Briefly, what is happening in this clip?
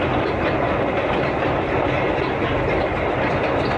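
Hunslet narrow-gauge steam locomotive running along the line, heard from its own footplate: a steady clatter of wheels on the rails mixed with the working of the engine.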